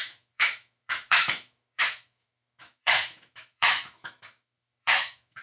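CCM Heat street hockey stick shooting pucks off a concrete floor: a quick string of about a dozen sharp cracks as the blade slaps the floor and strikes the pucks, some loud and a few fainter.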